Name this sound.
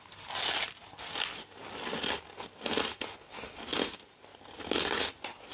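ice crunching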